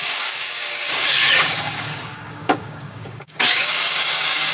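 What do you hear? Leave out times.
Electric chop saw (miter saw) cutting a pressure-treated 2x4: the motor runs loud.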